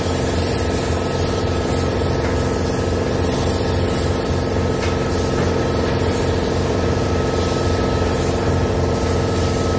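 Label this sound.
spray gun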